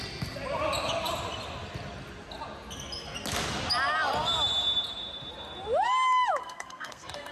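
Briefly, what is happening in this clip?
Volleyball being played on an indoor court: a run of sharp hits and bounces of the ball, short high squeaks of sneakers on the floor, and players calling out.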